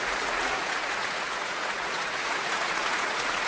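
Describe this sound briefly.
Sustained applause from a large concert-hall audience.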